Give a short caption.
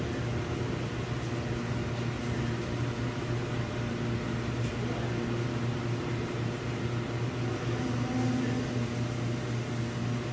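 Seoul Subway Line 4 train heard from inside the passenger car: wheels rumbling on the track under a steady motor hum, easing off gradually as the train slows into the station.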